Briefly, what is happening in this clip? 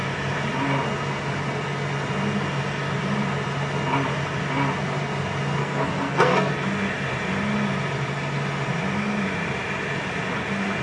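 FDM 3D printer running a print.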